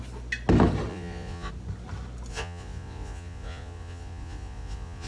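Kitchen things being handled on a counter: one hard knock about half a second in, as of something set down firmly, then scattered light clicks and taps.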